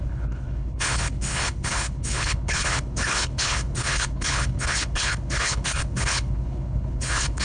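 Gravity-feed airbrush spraying paint onto a small plastic model part in short, quick trigger bursts of hiss, about three a second. The bursts start about half a second in and pause briefly near the end before starting again.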